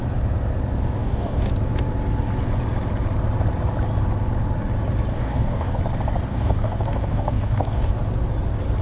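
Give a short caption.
Electric trolling motor running with a steady low hum.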